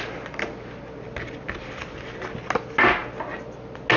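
Tarot cards being handled on a table: faint taps and sliding as cards are moved and gathered, with one louder slap of a card about three seconds in.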